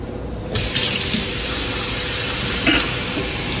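Kitchen faucet running into a stainless steel sink: a steady rush of water that pauses at the start and comes back on just under a second in.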